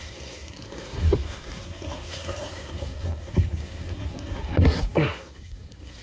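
Dry leaf nesting litter rustling, with a few dull knocks, as a hand reaches under a sitting hen in a plastic nest box to take her eggs. The loudest knock comes a little under five seconds in.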